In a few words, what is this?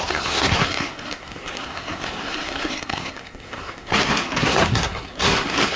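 plastic bag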